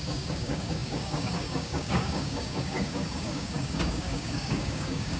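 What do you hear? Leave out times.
Small steam tank locomotive slowly propelling a flat wagon and brake van, with a low rumble of wheels on rails, a few faint clicks and a steam hiss, growing louder as the train approaches.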